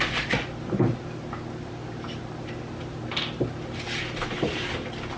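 Handling noises on a kitchen counter as a hot sauce bottle is picked out from among other bottles and packages: a sharp knock about a second in, then lighter clicks and rustles.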